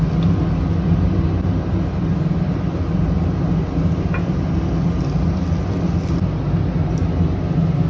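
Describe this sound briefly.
Steady whir and hum of an induction cooktop running, with its cooling fan on. There are a few faint taps as a spatula spreads rice in the pan.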